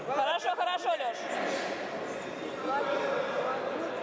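Voices in a large reverberant hall: a general background of talk, with one voice standing out loudly for about a second just after the start.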